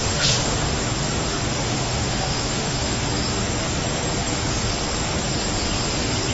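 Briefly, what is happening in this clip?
Steady high-pitched chorus of crickets and cicadas, the top band pulsing gently.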